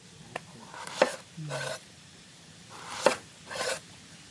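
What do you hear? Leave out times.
A knife cutting brinjals (eggplants) for curry.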